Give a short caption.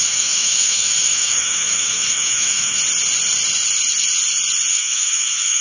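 Iwata CM-SB airbrush spraying acrylic paint: a steady, even hiss of air through the gun, mostly high-pitched.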